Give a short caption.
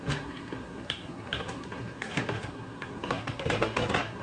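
Kitchen handling sounds while olive oil is worked by hand into a raw whole chicken: a series of short rubbing and knocking noises.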